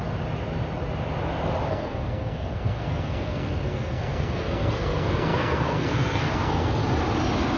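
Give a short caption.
Southwest Boeing 737 jet on final approach, engine noise building as it nears and passing low overhead.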